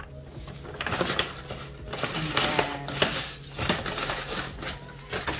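Crinkling plastic packaging and light taps and clicks as card-backed rhinestone packs and a boxed gem set are handled and set down on a table, in irregular bursts.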